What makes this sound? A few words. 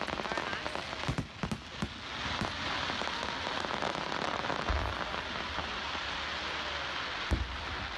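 fireworks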